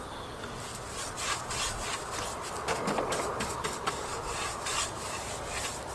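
Paintbrush bristles stroking undercoat onto a wooden gate in a run of quick, irregular brushing strokes.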